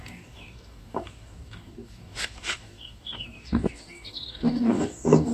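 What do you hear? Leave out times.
Small birds chirping in the background throughout.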